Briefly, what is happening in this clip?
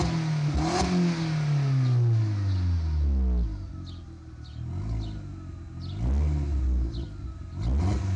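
Skoda Octavia vRS's 1.8-litre turbocharged four-cylinder engine revved again and again while stationary, heard at the exhaust.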